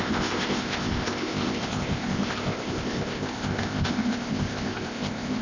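Eel fat sizzling between the hot plates of a closed commercial waffle press, a steady hiss over a low steady hum.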